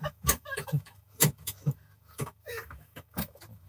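Irregular sharp clicks and knocks from a van's cabin fittings, about six over a few seconds, with a little faint laughter near the start.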